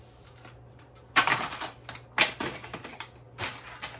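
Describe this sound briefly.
Plastic baby bottles and their packaging being handled and unpacked: irregular clicks, taps and crinkles of plastic.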